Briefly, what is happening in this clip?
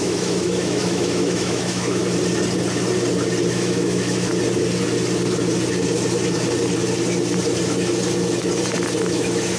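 Saltwater reef aquarium's circulation pumps and water flow running steadily: an even mechanical hum with water rushing and gurgling.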